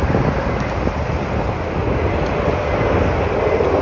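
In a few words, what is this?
jet airliner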